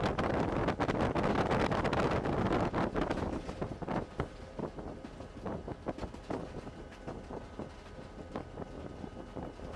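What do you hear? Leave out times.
Cab noise of a moving Chicago and North Western SD40-2 diesel-electric locomotive: the steady drone of its EMD V16 two-stroke diesel, with irregular knocks and rattles from the running gear on the track and wind buffeting the microphone.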